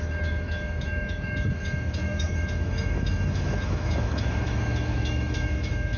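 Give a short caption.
CN EMD diesel locomotives, a GP40-2LW and a GP38-2W with 16-cylinder 645 engines, running with a steady low rumble, easing off slightly over the stretch. A faint steady high tone sits over it.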